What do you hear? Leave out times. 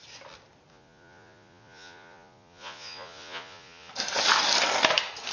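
Metal clanking and clinking in short bursts as a Subaru GC8's factory stamped steel rear subframe, with suspension and brake parts attached, is lowered on a floor jack.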